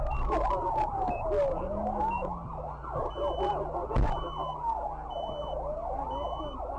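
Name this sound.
siren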